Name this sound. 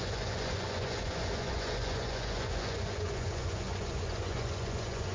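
engine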